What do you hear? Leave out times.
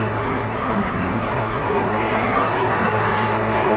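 Boeing 767-300F freighter's two turbofan engines running at taxi power as it rolls past.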